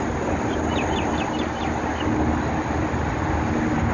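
A steady low outdoor rumble of wind on the microphone and a distant motor. About a second in there is a quick run of short, high chirps.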